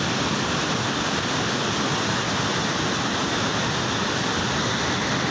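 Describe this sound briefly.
Floodwater pouring from a dam's open spillway gates and churning in the spray below.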